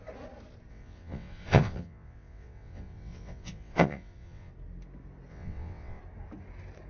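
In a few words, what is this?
hatch lid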